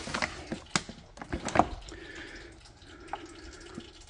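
Handling noise: a few scattered light clicks and paper crinkles as a new power steering pump is turned over on crumpled packing paper.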